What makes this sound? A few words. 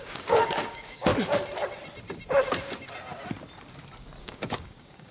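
dog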